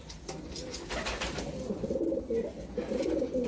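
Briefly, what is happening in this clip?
Homing pigeons cooing repeatedly, several low warbling coos overlapping, with a few quick wing flaps. This is the breeding-season cooing of newly paired birds while they gather nest material.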